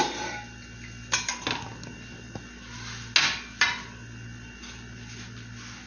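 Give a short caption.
Metal ladle clinking and scraping against a pan and a stainless steel colander: a string of irregular clanks as fried balls are scooped out and dropped in. A steady low hum runs underneath.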